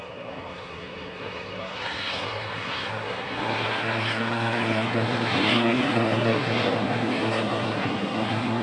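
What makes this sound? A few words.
truck engine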